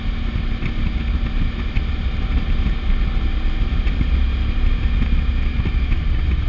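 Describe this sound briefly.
Suzuki V-Strom DL1000's V-twin engine running steadily at road speed, heard under a constant low wind rumble on the bike-mounted camera's microphone.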